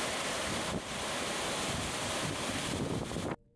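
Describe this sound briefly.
Hurricane wind and heavy rain, with gusts buffeting the microphone.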